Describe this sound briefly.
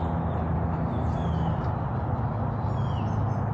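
Scattered short bird chirps over a steady low hum.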